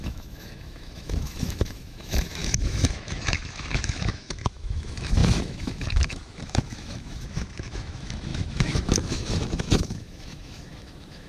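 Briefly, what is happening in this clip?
Irregular rustling, crackling and knocking of people handling a heavy load and moving through brush, with many sharp knocks.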